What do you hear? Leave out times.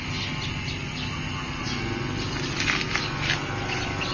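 Evening countryside ambience: birds chirping and calling over a steady high-pitched hum.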